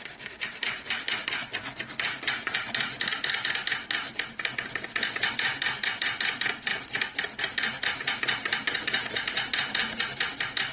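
Abrasive sharpening bar on a wooden guided jig, stroked by hand back and forth along a clamped scissor blade: a steady rasping of rapid, even strokes, each with a slight knock at the turn. It cuts off suddenly near the end.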